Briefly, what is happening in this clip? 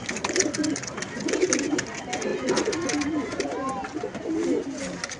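Domestic pigeons cooing, many low, wavering coos overlapping one another.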